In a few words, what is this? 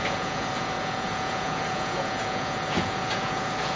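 scraping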